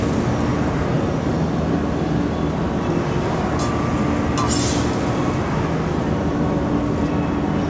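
Steady hum and rush of commercial kitchen equipment and ventilation running, with a couple of short metal scrapes or clinks from a spatula and plates about two and a half and four and a half seconds in.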